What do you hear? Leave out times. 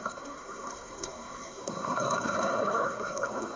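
Scuba diver's regulator breathing underwater: a short hiss on each inhale.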